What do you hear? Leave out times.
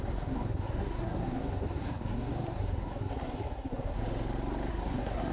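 Royal Enfield Himalayan's 411 cc single-cylinder engine running steadily under load as the motorcycle is ridden over a rocky, wet track, with knocks and rattles from the bike on the rough ground.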